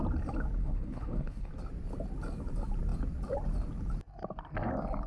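An H2O Express TWS topwater walking lure heard underwater as it is worked across the surface: steady gurgling water noise with faint rattle clicks, which cuts out briefly about four seconds in and resumes. It is a really kind of quiet bait under water.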